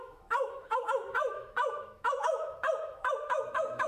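A man imitating a small dog's barking: a rapid string of short, high yaps, about three a second.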